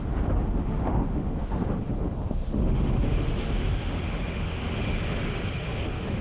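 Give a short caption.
Honda motor scooter being ridden, its engine under heavy wind buffeting on the microphone.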